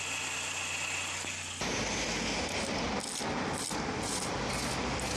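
Water hissing from a DIY spray nozzle fed by the rear washer line onto the radiator and intercooler of a Mini Cooper S R53, with the engine idling underneath. About two seconds in, the sound becomes louder and the spray comes as about six short, sharp hisses, roughly half a second apart.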